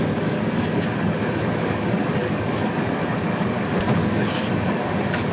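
Passenger train running at speed, heard from inside the carriage: a steady, even rumble of wheels on the rails and the car body.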